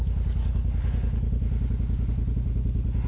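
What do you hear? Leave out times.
Side-by-side UTV engine idling steadily, with a few sharp clicks.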